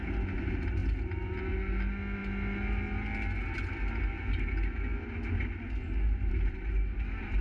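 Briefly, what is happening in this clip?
Renault Twingo R1 rally car's engine running hard at speed, heard from inside the cabin, with heavy road and tyre rumble.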